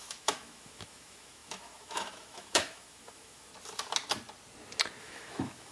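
A CD being loaded into a laptop's disc drive: a scattering of sharp clicks and light knocks at irregular intervals as the disc and drive tray are handled.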